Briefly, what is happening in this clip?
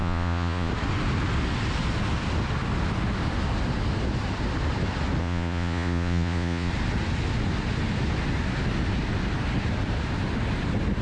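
Steady road noise inside a car cruising at highway speed on wet pavement: the tyres hissing on the wet road, wind over the car, and a deep rumble underneath.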